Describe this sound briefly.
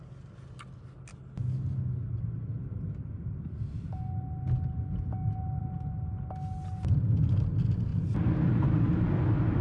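Car driving noise heard inside the cabin: engine and road noise as a steady low rumble.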